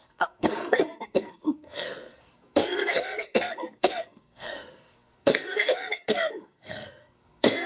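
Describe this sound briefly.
A woman with cystic fibrosis coughing in several bouts of sharp coughs with short pauses between them.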